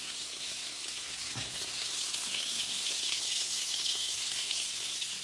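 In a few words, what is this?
frying food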